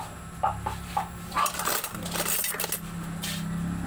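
Dishes and utensils being handled on a table: a string of separate clinks and knocks of bowls and spoons. A low steady hum comes in about halfway through.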